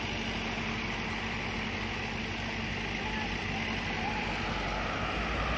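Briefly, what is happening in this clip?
Diesel engines of loaded cargo trucks running.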